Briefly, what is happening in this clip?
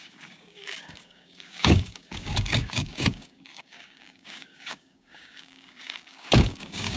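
Split firewood pieces knocked together and set into a plastic sled: a series of sharp wooden thunks and knocks.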